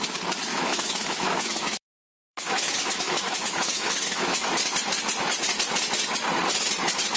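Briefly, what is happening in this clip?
Single-cylinder diesel power-tiller engine of a homemade loader running, with a rapid, even knocking beat.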